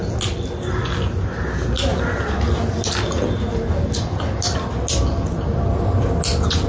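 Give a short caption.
Close-up eating sounds from rice and greens eaten by hand: about a dozen sharp wet clicks and smacks of chewing and lips, scattered irregularly over a low steady hum.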